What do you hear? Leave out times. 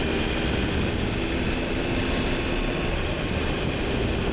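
Motorcycle engine running at a steady road speed, heard from on board, with heavy wind rumble on the microphone. The engine pitch drifts gently up and down as the throttle changes.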